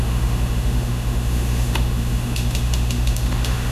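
A quick run of small plastic clicks about two and a half to three and a half seconds in, typical of the buttons on a vape box mod being pressed, over a steady low background hum.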